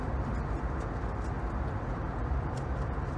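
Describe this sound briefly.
Steady airliner cabin noise in flight: the low drone of engines and airflow inside an A320neo's economy cabin.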